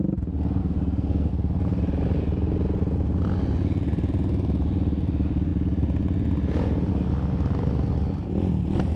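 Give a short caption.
Single-cylinder four-stroke engine of a Yamaha Raptor 700R ATV with an aftermarket Monster exhaust, running steadily at trail speed.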